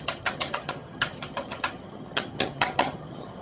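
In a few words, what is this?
clicks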